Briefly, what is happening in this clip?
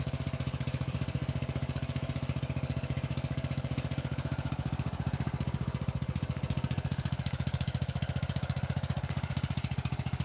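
A lawn tractor's 17 hp Briggs & Stratton engine running steadily.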